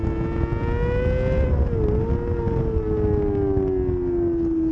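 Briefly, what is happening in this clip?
Kawasaki ZX-6R Supersport racing motorcycle's inline-four engine heard from on board at speed, its pitch rising under acceleration and falling as the bike slows for corners, with a few short kinks in the note.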